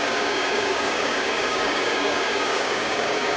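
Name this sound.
hair dryer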